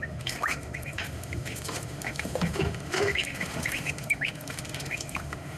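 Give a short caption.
Ducklings peeping and splashing in a shallow tray of water.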